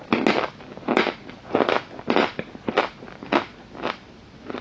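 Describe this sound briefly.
Close-miked crunching of chalk being bitten and chewed.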